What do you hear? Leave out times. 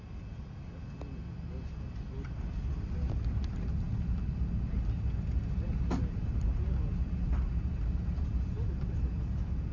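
Airbus A380 cabin during the takeoff roll.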